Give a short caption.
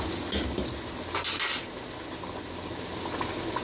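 A pot of nihari simmering and bubbling while a wooden spoon stirs through the meat and gravy.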